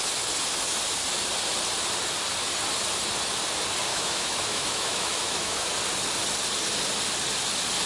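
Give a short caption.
Stargate S6 automatic car wash gantry at work: its spinning anti-scratch brushes and water spray make a steady, even rush of noise.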